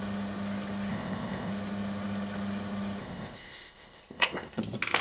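Small electric motor of a rod-wrapping machine running steadily with a hum, turning the rod blank as thread is whipped onto it, then stopping about three and a half seconds in. A few light knocks follow near the end.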